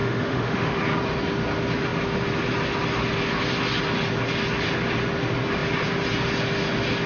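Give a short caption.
Forced-air pet grooming dryer blowing steadily, a constant rushing air noise with a steady hum through it.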